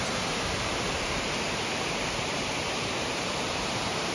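Steady rushing of a rocky forest stream, an even roar of white water without breaks.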